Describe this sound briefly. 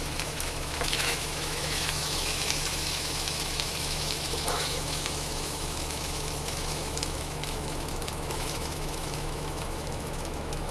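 Shaved buffalo chicken and melted cheese sizzling on a Presto Tilt-N-Fold electric griddle, with a metal spatula scraping and tapping on the cooking surface.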